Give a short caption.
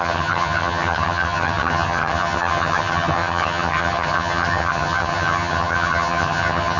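A large flock of broiler chickens near harvest age making many short, overlapping calls, over the steady hum of the house's exhaust fans.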